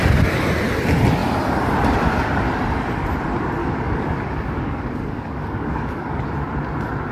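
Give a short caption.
A vehicle passes on a city street.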